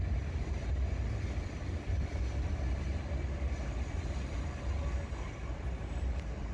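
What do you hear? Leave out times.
City traffic noise.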